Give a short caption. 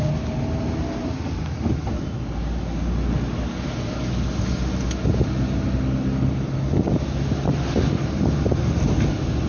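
Vehicle horn honking.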